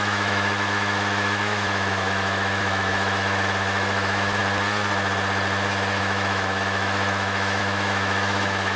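Model aircraft propeller engine running on a test stand at a steady speed, a loud even buzz whose pitch does not change.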